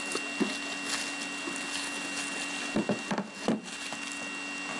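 Plastic shrink wrap being torn off a card box and crumpled by hand: continuous crinkling and crackling, with three sharp crackles about three seconds in. A faint steady hum lies underneath.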